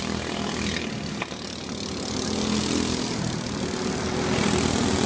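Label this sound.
kart engine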